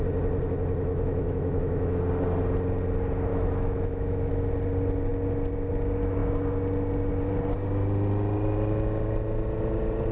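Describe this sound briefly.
1984 Suzuki GSX-R400's inline-four engine running under way at road speed over a steady rumble of wind and road noise.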